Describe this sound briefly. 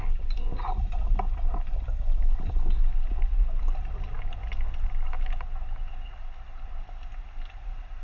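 Underwater sound through a camera housing: a steady low rumble of water moving past.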